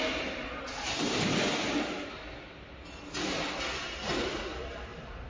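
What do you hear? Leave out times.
Automatic screw bagging machine running.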